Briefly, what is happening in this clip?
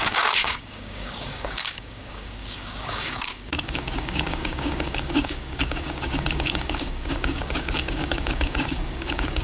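Close-miked paper-craft sounds.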